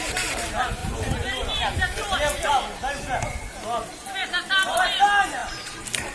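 People talking, several voices at once, at a moderate level, with no distinct non-speech sound standing out.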